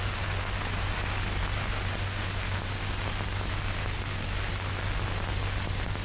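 Steady hiss and low hum of an old film soundtrack, with faint scattered crackles.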